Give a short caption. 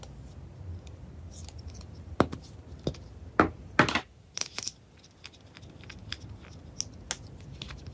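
Hands handling plastic lip balm tubes and caps: scattered light clicks and taps.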